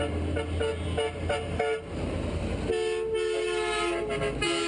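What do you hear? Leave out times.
Trucks in a convoy passing close by, their engines droning, with horns sounded in repeated short toots.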